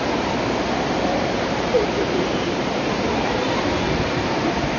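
Steady rushing room noise of a school hall picked up by a phone's microphone, with faint voices now and then. The sound cuts out abruptly near the end.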